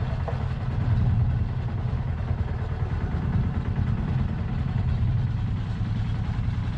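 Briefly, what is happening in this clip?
The Lister SR1 single-cylinder diesel of a 1979 Smalley 5 mini digger runs steadily while its hydraulics work the boom and bucket.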